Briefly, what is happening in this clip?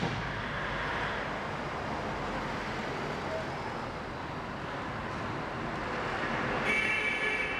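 CNC wood lathe turning a wooden stair leg: a steady hiss and rumble of the cutter shaving the spinning wood.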